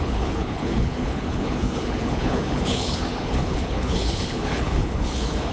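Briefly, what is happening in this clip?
81-740 Rusich metro train running between stations, heard from inside the car by the doors: a steady loud rumble of wheels on rail.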